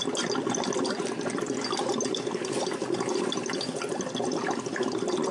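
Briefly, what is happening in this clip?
Air blown through a drinking straw into a jar of water, bubbling steadily.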